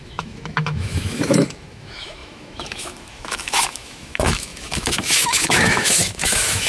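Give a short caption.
Irregular clicks, knocks and scrapes of hands, parts and movement around the car.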